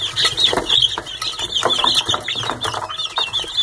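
A brood of young Barred Rock chicks peeping without a break, many short high cheeps overlapping one another, with a few light taps among them.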